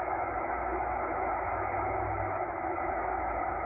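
Tecsun H-501X shortwave receiver in upper sideband giving a steady, muffled hiss of band noise with no treble while it is tuned across the 8 MHz band.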